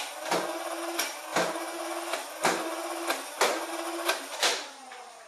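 Dart Zone Adventure Force Spectrum flywheel blaster revved and fired in quick succession: a steady motor hum with about ten sharp shots, roughly two a second, the hum dipping at each shot. The flywheels spin down near the end.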